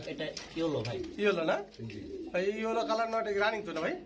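Pigeons cooing in a small room, with people talking.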